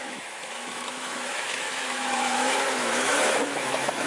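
Lada Niva's engine revving under load as the car pushes through deep snow, the revs and loudness climbing about two seconds in.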